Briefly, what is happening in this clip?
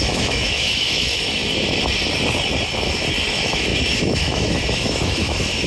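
Piper J3 Cub light aircraft's piston engine and propeller running at takeoff power through the takeoff roll and lift-off, a steady drone.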